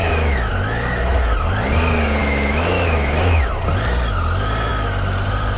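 Triumph Tiger motorcycle engine pulling away and accelerating, its pitch rising and falling several times through the gears, then settling to a steady pitch for the last second or so.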